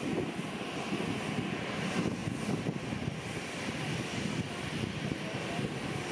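An airliner's jet engines running: a steady, rough noise with no clear pitch, strongest in the low and middle range.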